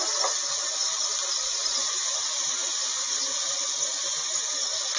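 Freshly air-fried chicken wings sizzling in the pulled-out air fryer basket: a steady, soft crackling hiss of hot fat. A single sharp click near the end.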